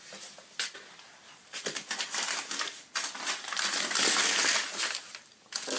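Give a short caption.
Newspaper crinkling and rustling in irregular bursts as a Yorkshire terrier grabs and shakes it on the carpet.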